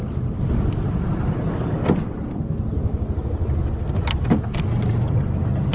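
Outboard motor idling roughly while running on only one cylinder, a misfire the owner is nursing to the dock. A few sharp knocks sound over it, one about two seconds in and a cluster around four and a half seconds in.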